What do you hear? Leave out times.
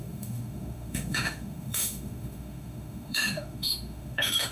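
Metal spoon and fork clinking and scraping against a ceramic dinner plate while food is cut and scooped: a series of short, sharp clinks.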